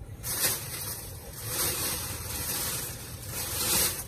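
Fabric rustling as a cotton T-shirt is handled and folded, rising and falling in a few swells.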